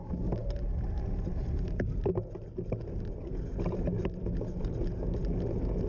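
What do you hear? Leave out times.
Steady rumble of wind and rough ground on a camera riding with a cyclocross bike, with many small rattling clicks scattered throughout.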